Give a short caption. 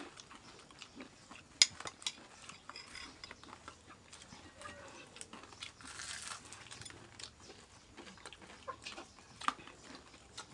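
Sounds of a meal: scattered light clinks and taps of a spoon against a ceramic bowl and plates.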